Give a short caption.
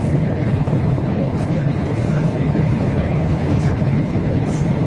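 Steady low rumble of a GWR Class 802 train running at speed, heard from inside the passenger coach: wheels on rail and running noise at an even level, with a few faint ticks.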